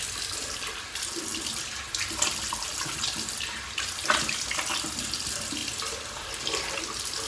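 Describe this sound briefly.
Tap running into a bathroom sink as foaming cleanser is rinsed off the face.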